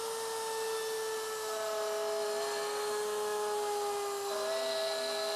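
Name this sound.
router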